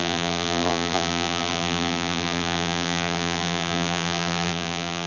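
Soya-spinach koftas deep-frying in hot oil in a small pan: a steady sizzle of bubbling oil, dropping slightly in level about four and a half seconds in.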